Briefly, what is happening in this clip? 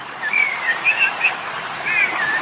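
Wild birds singing.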